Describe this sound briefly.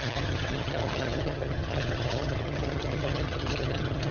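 Wind buffeting the microphone over the rattle and clatter of a mountain bike riding down a dirt singletrack, with sharp knocks as it goes over bumps.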